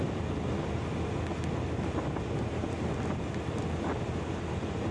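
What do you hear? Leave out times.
Wind buffeting the microphone of a moving TVS scooter, over the scooter's small engine running and its tyres on the road.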